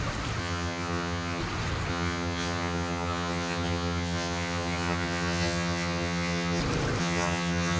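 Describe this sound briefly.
Floodwater running and splashing over a rain-soaked street, with a steady low rumble of wind on the microphone.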